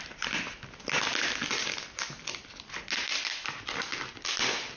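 Scissors cutting into the printed packing tape wrapped round a cardboard parcel, with the tape and wrapping crinkling and tearing in irregular crackles and clicks as it is worked open by hand.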